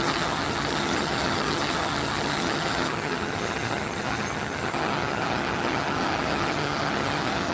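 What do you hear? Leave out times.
Heavy diesel construction machinery running under load: a steady engine drone with a high whine that rises and falls several times, changing abruptly a few times along the way.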